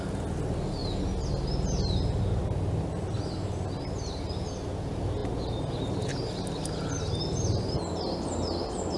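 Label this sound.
songbirds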